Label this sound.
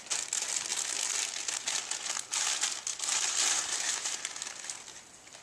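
plastic packaging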